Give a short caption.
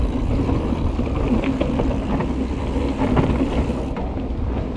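Mountain bike ridden down a rough downhill trail: continuous tyre and trail noise with a steady low hum, and scattered knocks and rattles as the bike hits bumps.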